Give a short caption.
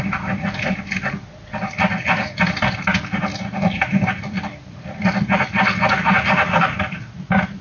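A stick stirring a sticky slime mix of glue and shaving foam in a plastic cup.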